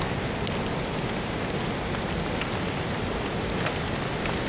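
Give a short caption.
Light rain.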